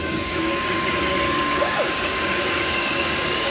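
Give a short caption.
Cetus3D desktop 3D printer running mid-print.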